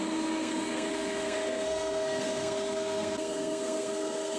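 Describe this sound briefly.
Surface grinding machine running steadily, giving a constant hum with a steady tone.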